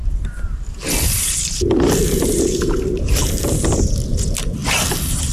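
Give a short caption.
Several short bouts of scraping and rubbing with a few sharp clicks, over a steady low rumble.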